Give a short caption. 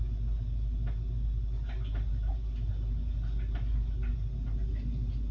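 Steady low rumble, with faint irregular slurping and clicking of water being lapped up.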